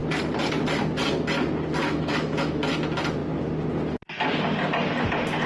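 Hand ratchet wrench clicking in quick regular strokes, about four a second, while a bolt is loosened. It breaks off about four seconds in, and scattered clicks and knocks follow.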